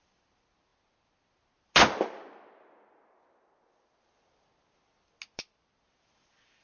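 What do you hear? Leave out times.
Cap-and-ball black powder revolver firing three shots, each report loud and trailing off in a long echo, the first at once.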